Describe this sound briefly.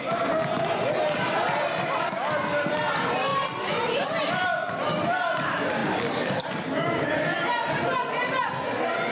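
A basketball being dribbled on a hardwood gym floor, amid continuous chatter and shouts from children and spectators, echoing in a large hall.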